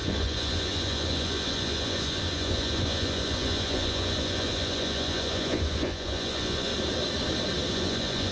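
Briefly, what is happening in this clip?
Train wheels squealing on the rails.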